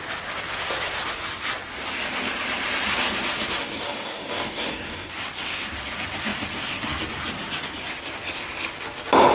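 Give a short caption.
Trigger spray bottle firing a rapid series of short sprays of cleaner onto a car's door panel.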